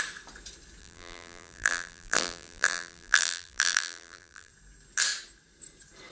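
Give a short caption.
Sharp cracks and pops, about a dozen, spaced unevenly, from a glass beaker of liquid oxygen holding a rolled aluminium sheet hung on copper wire.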